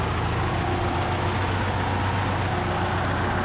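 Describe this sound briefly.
A motor vehicle's engine running at a steady low drone while driving along.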